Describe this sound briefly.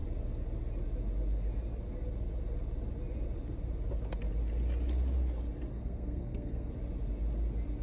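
Vehicle engine and drivetrain running with a steady low rumble as it drives slowly along a rough trail, heard from inside the cab. A few short knocks come through.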